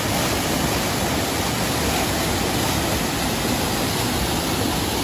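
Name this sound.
waterfall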